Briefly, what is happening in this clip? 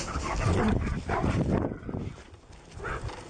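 A husky and another dog vocalizing in rough play.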